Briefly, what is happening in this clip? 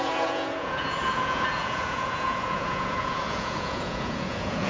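Diesel freight locomotive horn.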